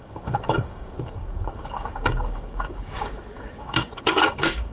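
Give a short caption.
Scratching and small metallic clicks of a thin steel bicycle cable and its fittings being handled and fastened by hand at an outboard motor's steering plate.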